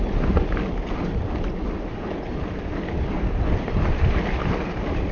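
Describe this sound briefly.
Wind buffeting the microphone of a mountain-bike rider on the move: a steady, loud low rush with no clear tones.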